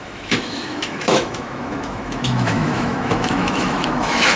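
A few light knocks and clicks, the loudest a little under one and a half seconds in, with soft rustling between them, as things are handled in a small room.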